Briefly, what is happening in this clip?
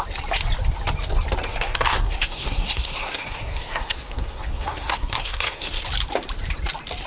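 A knife scoring and slicing a peeled bamboo shoot, with woven bamboo baskets and shoots being handled on a bamboo floor, in many short clicks and rustles. Birds call in the background.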